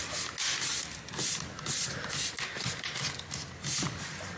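Bottom cover of an HP Envy 13-ag laptop being pressed down along its edge, its clips snapping into place: about a dozen sharp, irregular clicks and light crunches.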